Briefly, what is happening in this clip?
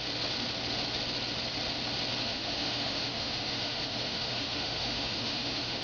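Motor-driven kinetic sculpture wheel spinning: a steady mechanical whir with a steady low hum underneath.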